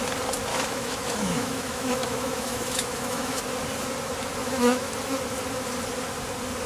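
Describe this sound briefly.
A large colony of Africanized ("killer") honey bees buzzing in a steady, dense drone as the hive is disturbed, with a few brief knocks.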